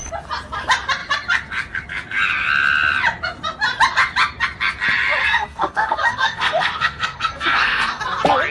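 A group of young men laughing hard, in rapid, high-pitched bursts of laughter.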